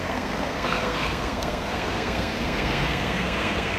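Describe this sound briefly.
Steady low engine rumble mixed with street noise.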